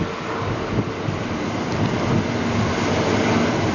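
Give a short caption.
Kintetsu Aozora II charter train running through a station at speed.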